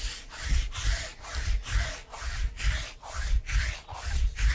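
Sticky lint roller rolled back and forth across a tabletop, each stroke a rasping, tearing rub, about three strokes a second.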